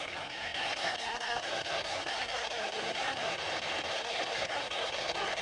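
Loud steady static hiss, pulsing rapidly and evenly, with a faint low hum beneath it that fades about halfway through.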